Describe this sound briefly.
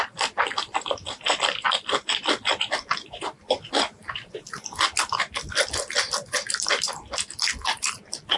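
Close-miked biting and chewing of crispy fried chicken: a dense, irregular run of crunches and crackles.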